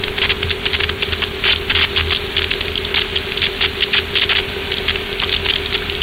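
Dirt bike engine running under way, heard faintly as a steady, evenly pulsing drone, with a rapid irregular clicking rattle over it.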